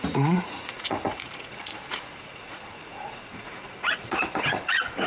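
A newborn Boston Terrier puppy gives a run of high, thin squeaks in the last couple of seconds. Soft clicks and rustles of handling on a fleece blanket come before them.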